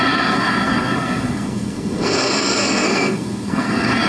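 Slow, audible human breathing: three soft breaths, each one to two seconds long, with short pauses between them.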